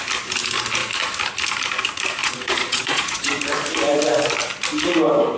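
Mazer E-Blue K727 mechanical keyboard with blue clicky switches being typed on fast, a dense run of sharp key clicks that stops about four and a half seconds in.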